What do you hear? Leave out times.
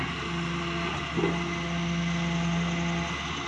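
Daewoo Solar 130 wheeled excavator's diesel engine and hydraulics working under load as it pushes down on its bucket to free itself from the mud.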